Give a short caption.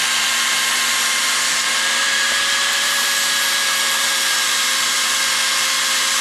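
Corded angle grinder with a flap disc running continuously, grinding the edge of a small sheet-metal patch to shape: a steady motor whine over the hiss of the disc on the steel.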